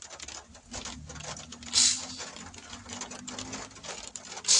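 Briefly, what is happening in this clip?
Heavy rain drumming on a truck cab's roof and windshield, heard from inside the cab as a dense patter of drops over a low steady hum.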